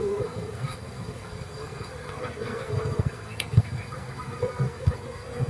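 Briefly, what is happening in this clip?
A dwarf honey bee colony clustered on branches, buzzing in a steady low hum.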